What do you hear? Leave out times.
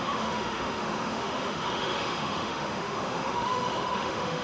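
Steady mechanical background hum.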